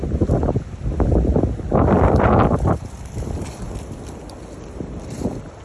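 Wind buffeting the phone's microphone in uneven gusts, a low rumble, with the strongest gust about two seconds in lasting about a second.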